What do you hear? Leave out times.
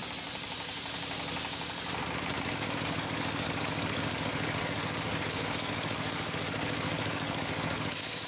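Engine-driven circular sawmill blade ripping a log into boards. The drive engine runs steadily underneath, and a bright high hiss from the blade swells and eases in three long stretches.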